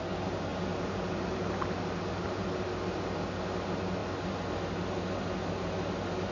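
Window air conditioner running: a steady hum under even fan noise.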